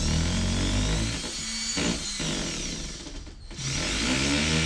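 Hammer drill boring a hole into a concrete wall with a masonry bit. It starts abruptly and its pitch sags under load about two seconds in. It stops briefly about three and a half seconds in, then spins back up and runs steady.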